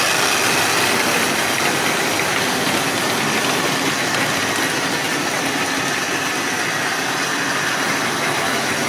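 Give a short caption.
Triang or Lima model trains running on the layout: a steady whirr and rattle of small electric motors and wheels on the track.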